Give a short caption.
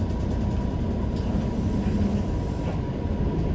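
Steady low rumble of a moving vehicle.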